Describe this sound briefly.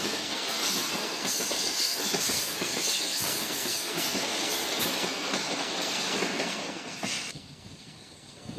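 Pakistan Railways passenger train passing a level crossing at speed.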